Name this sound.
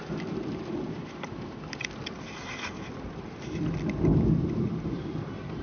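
thunderstorm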